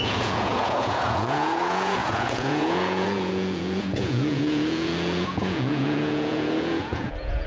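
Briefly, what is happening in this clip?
Rally cars driven hard on a tarmac stage, one after another. Each engine revs up and drops sharply through gear changes and lifts, again and again.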